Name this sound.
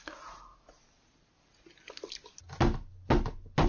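lobster shell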